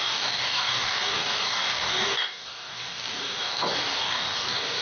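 Chopped tomatoes sizzling in hot oil in a frying pan as they are stirred in with a spatula. A sharp knock comes about two and a half seconds in, after which the sizzle is suddenly much quieter and slowly builds again; a lighter tap follows about a second later.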